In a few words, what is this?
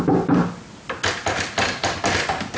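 laughter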